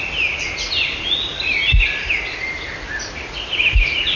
Soundscapes > Nature
Subject : Field recording in the middle of the woods while I was emptying a SD card of my H2N recorder. Date YMD : 2025 04 18 16H52 Location : Gergueil France. Hardware : Macbook Air M2 Weather : Half half cloudy and clear sky. Processing : Trimmed and Normalized in Audacity. Probably some fade in/out.